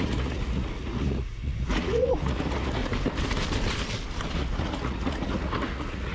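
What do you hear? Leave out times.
Mountain bike descending rough singletrack at speed: a steady deep rumble of wind buffeting the action-camera microphone, dotted with rattles and knocks from the bike over roots and bumps.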